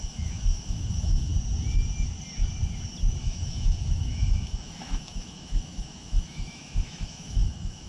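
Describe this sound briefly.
Outdoor pond-side ambience: an irregular low rumble of wind buffeting the microphone, with faint high chirping and a steady high buzz from birds and insects.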